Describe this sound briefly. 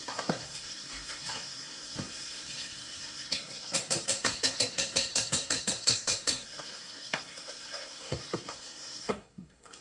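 Kitchen tap running into a stainless-steel sink while raw salmon pieces are rinsed by hand in a plastic tub, with splashing and light knocks against the tub.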